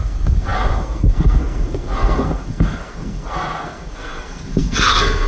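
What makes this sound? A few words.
breathing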